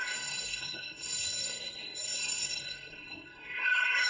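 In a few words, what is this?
cat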